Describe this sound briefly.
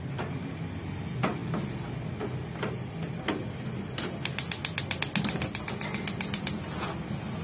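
Rinnai tabletop gas stove being readied and lit: scattered clicks and knocks as the battery is fitted in its front battery box.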